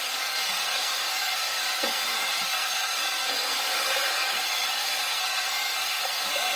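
Steady hiss of steam escaping from steam locomotives standing in steam, with a few faint knocks.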